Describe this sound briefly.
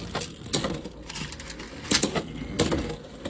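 Two Beyblade X tops, Wyvern Gale and Hell's Chain, spinning in a plastic stadium and clacking together again and again. The whir is strongest just after the launch, and the clicks of their hits go on throughout.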